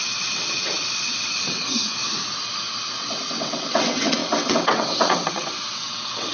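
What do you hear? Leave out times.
Steady hiss of dental suction running.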